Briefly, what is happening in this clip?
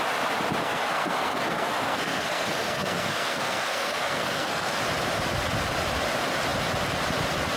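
Small waterfall rushing steadily down a sloping rock slab into a pool.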